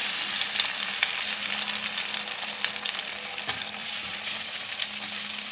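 Omelette batter sizzling in hot oil on a flat griddle (tawa), with light scrapes and taps of a steel spoon spreading it.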